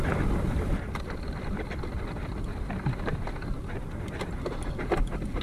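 Mountain bike rolling down a rough dirt trail: a steady low rumble of wind on the microphone and tyres on the ground, with frequent quick rattles and clacks from the bike jolting over bumps.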